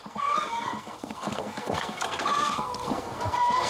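Chickens clucking and calling, with short wavering calls that grow louder toward the end.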